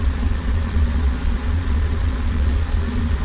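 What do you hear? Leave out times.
Steady low hum and rumble of running machinery.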